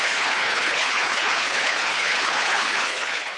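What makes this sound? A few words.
audience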